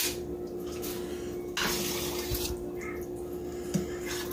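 Spoon stirring thick chili in a stainless steel pot: faint stirring with three soft clinks of the spoon against the pot, over a steady low hum.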